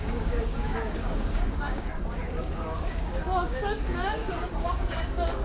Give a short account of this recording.
… I’m strolling one of the last Saturday markets in town before Christmas… mingeling closely along the stalls… it’s a strong, icy wind around… …ein Marketbummel über den letzten Samstag's Wochenmarkt vor Weihnachten… mische mich unter die Leute an den Ständen… es geht ein eisiger, starker Wind über den Platz…